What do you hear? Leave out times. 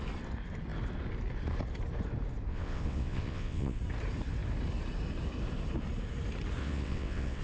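Yeti SB150 enduro mountain bike descending a dirt trail at speed: tyres rolling on dirt and stones, with the bike clattering over bumps and heavy wind on the microphone.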